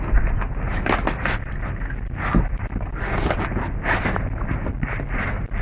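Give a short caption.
A puppy chewing and tugging at a rope toy on a padded dog bed: irregular rustling and scratching of fabric, with short sharper scrapes and soft knocks now and then.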